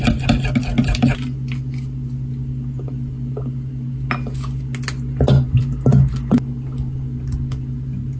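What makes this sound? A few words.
tapping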